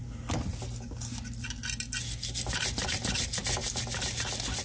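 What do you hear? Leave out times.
Rapid scrubbing strokes on the old GE bench grinder's housing as its outside is cleaned.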